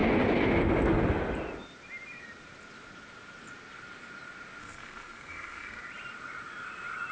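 Rumbling noise of a train going past, which cuts off abruptly just under two seconds in. It leaves a quiet rural track with a few bird chirps and a faint steady high tone.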